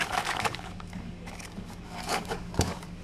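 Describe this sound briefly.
Rustling and crinkling of plastic wrapping and cardboard packaging as a new clutch disc is handled.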